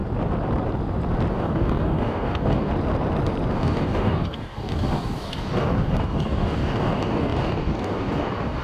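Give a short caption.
Wind buffeting a phone microphone in wet, stormy weather: a loud, rough, unbroken rush.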